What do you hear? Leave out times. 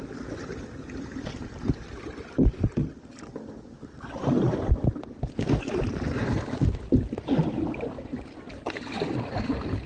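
Kayak paddle strokes.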